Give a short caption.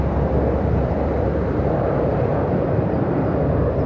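Jet airliner engine noise.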